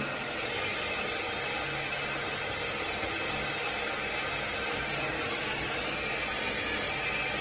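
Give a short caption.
Plumbing torch flame hissing steadily while it heats a copper pipe to sweat a solder joint at a brass ball valve.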